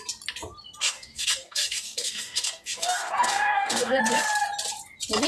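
A rooster crows once, one long wavering call of about two seconds starting about three seconds in. Before it, scattered light clicks and taps.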